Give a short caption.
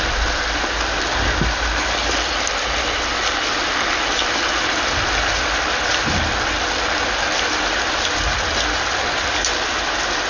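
Marinated pork galbi simmering in its sauce in a frying pan: a steady sizzling hiss, with a few light clicks as tongs and scissors work the meat.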